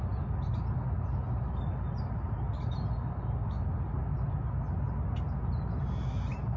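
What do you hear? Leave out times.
Wild birds calling and chirping at dawn, with a few quick pulsed trills, over a steady low rumble.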